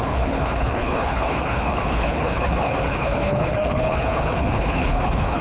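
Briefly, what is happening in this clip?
Electric commuter train running, heard from inside a passenger car: a steady rumble of wheels and car body.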